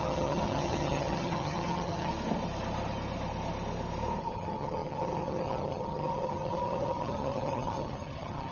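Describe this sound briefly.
JCB backhoe loader's diesel engine running hard as the machine drives and scoops soil with its front bucket.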